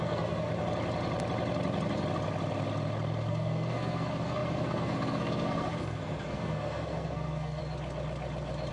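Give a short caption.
1967 Buick Riviera's 430 cubic-inch V8 heard at the exhaust, idling steadily.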